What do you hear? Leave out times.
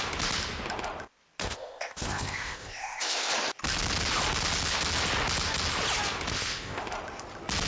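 Heavy battle gunfire: dense rifle and automatic-weapon fire going on in long loud stretches, broken by a few brief pauses.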